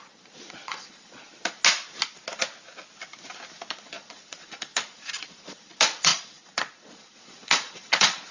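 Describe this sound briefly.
Plastic clips of an MSI GT60 laptop's bottom panel snapping into place as the panel is pressed down.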